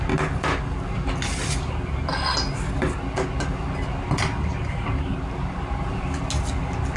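Scattered light clicks and taps as a hard plastic graded-card slab and a card pack are handled and set down on a tabletop, over a faint steady low hum.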